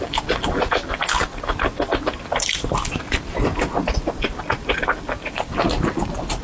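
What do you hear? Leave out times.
Close-miked chewing and biting into a slice of pizza: a steady run of irregular clicking mouth sounds.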